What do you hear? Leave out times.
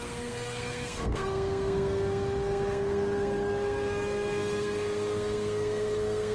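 A Ferrari 430 Scuderia's straight-piped 4.3-litre V8 is pulling hard.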